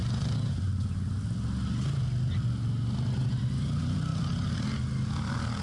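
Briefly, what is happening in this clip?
Can-Am ATV engine heard from on board, running steadily under way, its pitch rising and falling a little with the throttle.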